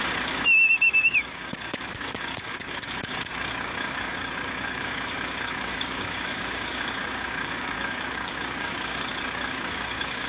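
Steady hum of vehicle engines. About half a second in there is a short, slightly wavering high whistle, followed at once by a quick run of about ten sharp clicks.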